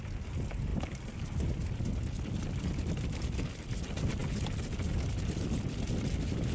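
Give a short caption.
Wind buffeting the microphone of a mountain-bike camera while the bike rides over rough trail, a steady rumble with scattered clicks and rattles from the tyres and bike, growing slightly louder.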